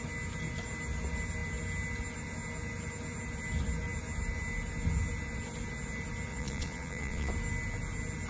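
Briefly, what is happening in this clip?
Steady hum of a running IBM PC Server 315 tower computer, with a faint high-pitched whine over a low rumble.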